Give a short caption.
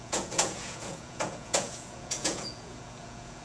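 An X-ray film cassette being slid and fitted into the holder of an upright chest stand: a run of sharp knocks and clacks.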